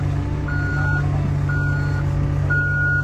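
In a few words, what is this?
backup alarm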